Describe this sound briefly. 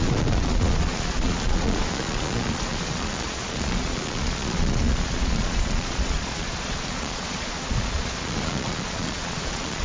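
Thunderstorm: steady rain with rolling thunder.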